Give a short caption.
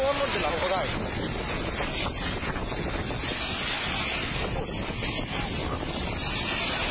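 Steady loud rushing of a landslide of mud and water surging down into the mine pit, mixed with wind buffeting the phone's microphone.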